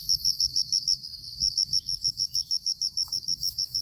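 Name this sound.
insect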